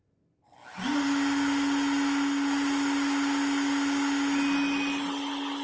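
CNC trim router with a 1/8-inch end mill bit switched on about half a second in: it spins up in a fraction of a second to a steady high whine and runs on loud and even, with a hiss of air and cutting noise over it.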